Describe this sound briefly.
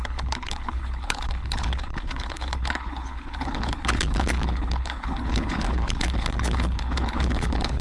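Mountain bike rattling and clattering over loose rocks on a singletrack, with many short clicks and knocks, under a steady low rumble of wind on the helmet-mounted camera's microphone.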